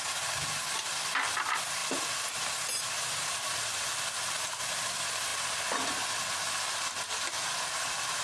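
Onion-tomato masala paste and freshly added ground spices frying in hot oil in a kadhai, sizzling steadily. A few sharp clicks about a second in.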